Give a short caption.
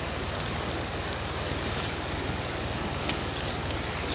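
Wood campfire burning under a blackened teakettle: a steady hiss with a few sharp crackles and pops.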